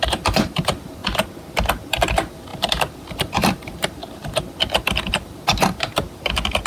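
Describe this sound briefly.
Typing on a computer keyboard.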